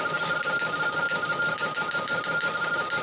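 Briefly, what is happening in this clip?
Teletype Model 28 KSR teleprinter printing received radio teletype at 60 words per minute.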